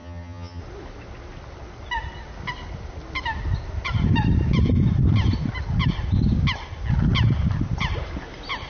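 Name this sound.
wind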